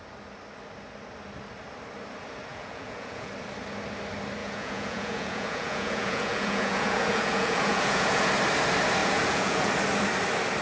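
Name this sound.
electric locomotive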